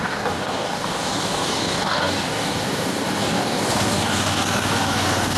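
An engine running steadily with a low hum, growing louder from about three and a half seconds in.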